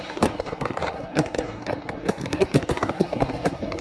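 Fireworks going off in a rapid, irregular string of bangs and crackles, several a second, over a constant noisy bed.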